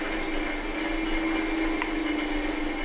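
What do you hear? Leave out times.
Thyssen-De Reus elevator car descending.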